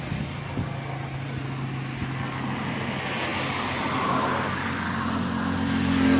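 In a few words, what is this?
engine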